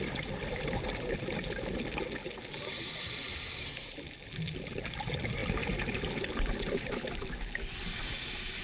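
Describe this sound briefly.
Scuba diver breathing through a regulator underwater.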